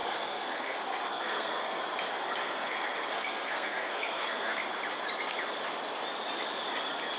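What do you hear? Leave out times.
Outdoor dawn ambience: crickets or other insects hold several steady high-pitched drones over a low background rush, with scattered small bird chirps.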